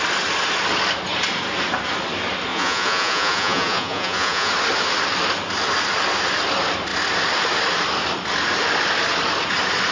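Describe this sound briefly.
Small carton tape-sealing machine and its conveyor line running: a steady mechanical clatter of drive belts, rollers and gears, briefly quieter at a few moments.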